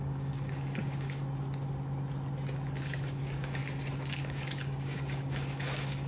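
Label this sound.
eating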